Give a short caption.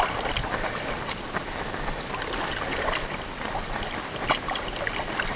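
Seawater sloshing and splashing as a fishing net and its rope are hauled through the water by hand, with frequent small, irregular splashes.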